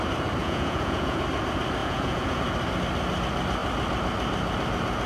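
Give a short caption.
Loud, steady din of the diesel machinery running in a tugboat's engine room, an even drone with a steady whine on top that does not change.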